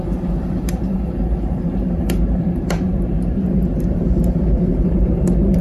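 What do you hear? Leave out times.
Froling S3 Turbo wood boiler running: a steady low hum, slowly growing louder, with a few sharp cracks scattered through it, typical of the draught fan and freshly lit wood.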